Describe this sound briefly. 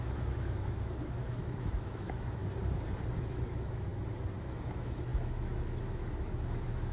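A boat's engine running steadily at idle under wind and water noise.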